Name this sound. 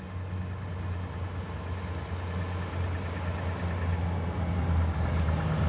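garbage truck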